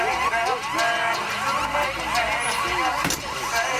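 Indistinct chatter of several voices talking over one another, over a steady low rumble, with one sharp knock about three seconds in.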